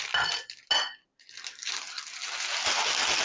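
Two sharp clinks of a ceramic bowl against the counter, about half a second apart, each with a short ring. From about one and a half seconds in, a plastic bag of salad crinkles and rustles as it is handled.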